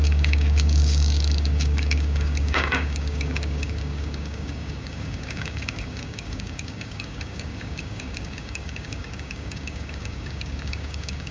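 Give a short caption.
Scattered sharp metallic clicks and snaps from an antique silver pocket watch being handled: the hinged case and swung-out movement being worked and closed.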